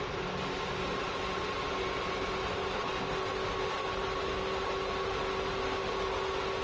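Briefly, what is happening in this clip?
Running noise inside a Seibu 2000 series electric train car, with the armature-chopper-controlled motors under way. A steady rumble carries a few held whining tones that creep up slightly in pitch, and the whole sound grows gradually louder.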